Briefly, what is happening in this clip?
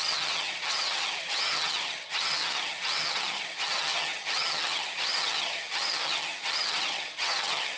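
Corded electric drill boring into a wooden board.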